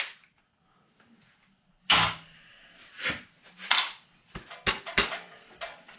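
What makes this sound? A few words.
cordless drill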